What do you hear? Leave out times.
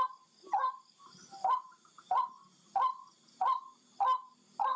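Barred rail (tikling) calling, played as a lure call.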